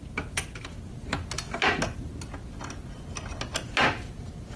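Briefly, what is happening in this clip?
Metal hand tools and parts of a John Deere section-control meter roller clicking and clinking while the roller's handle is being removed: scattered sharp knocks.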